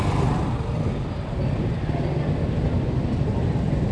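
Wind buffeting the microphone and road noise from a Yamaha XMAX 300 scooter under way, its single-cylinder engine running underneath; a slight swell of higher-pitched road noise comes about half a second in.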